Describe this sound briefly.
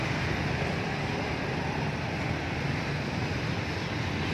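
Steady roadside traffic noise, an even hum without distinct events.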